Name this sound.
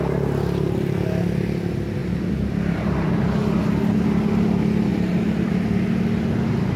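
engine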